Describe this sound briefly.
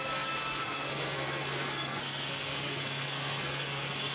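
Sawmill machinery running: a steady mechanical din over a constant low hum.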